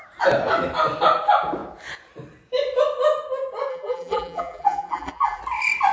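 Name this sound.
laughter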